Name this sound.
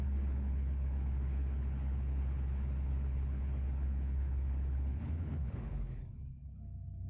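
truck engine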